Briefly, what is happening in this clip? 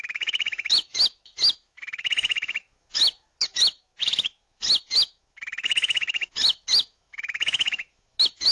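Bird-trapping lure call.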